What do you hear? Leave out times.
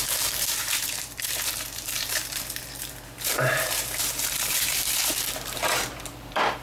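Clear plastic packaging crinkling and rustling in irregular bursts as a model ship is worked out of its plastic bag and tray.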